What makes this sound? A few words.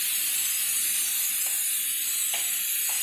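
hiss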